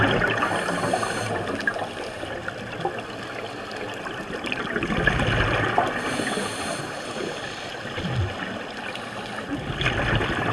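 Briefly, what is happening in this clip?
Underwater breathing of a scuba diver on a regulator.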